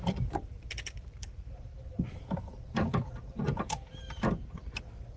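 Scattered, irregular metallic clicks and knocks of a socket, extension and ratchet being worked by feel onto a rear spark plug of a Dodge 3.8L V6.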